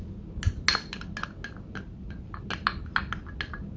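A quick irregular run of light clicks and taps: a wooden spoon knocking and scraping against a small glass dish as thick sauce is scraped out into a ceramic bowl.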